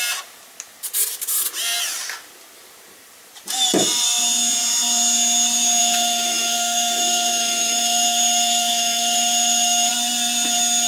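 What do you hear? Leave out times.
Pentax Espio 120SW compact film camera's motor: a few short whirs.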